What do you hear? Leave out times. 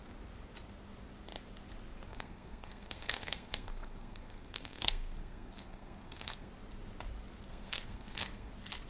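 Thick rind of a Hallabong (dekopon) citrus being torn off by hand: irregular sharp crackling tears and snaps of peel.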